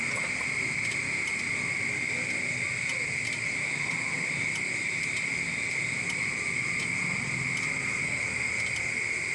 Soundscapes > Nature
Night Crickets in Alleyway – Nature Ambience
Night ambient recording from a narrow alley in Goa, India. Crickets create a steady, immersive natural soundscape. Calm, quiet, and perfect for nighttime scenes in rural or tropical settings.
ambience, field-recording